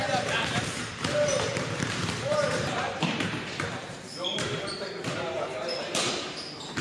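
Basketballs bouncing on a gym's hardwood floor: repeated dribbling thuds, with voices and short squeaks echoing through the hall.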